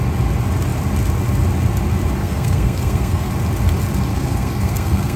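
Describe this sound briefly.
Green beans and onions sizzling steadily in a frying pan as they brown, over a low rumble.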